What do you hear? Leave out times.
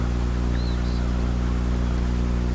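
A boat motor humming steadily at a low pitch.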